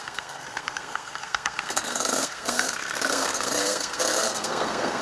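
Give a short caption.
Off-road motorcycle engine running and revving on a trail ride, its pitch rising and falling with the throttle, with rattling throughout.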